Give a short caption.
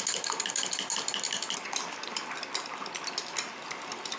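A wire whisk clicking rapidly against a glass measuring cup as eggs are beaten.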